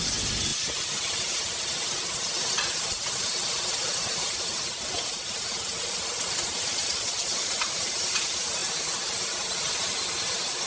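Lamb chops sizzling steadily on a very hot ridged grill pan, with a few faint clicks.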